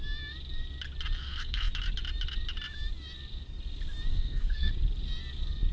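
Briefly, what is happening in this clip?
Frogs and insects calling together: a steady high trilling with short, repeated croaking calls over it.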